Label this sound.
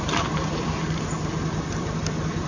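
hum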